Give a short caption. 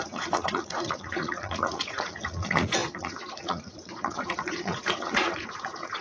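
Fish curry gravy sloshing and bubbling in a metal kadai as a steel spatula stirs it, with many irregular clicks and scrapes of the spatula against the pan.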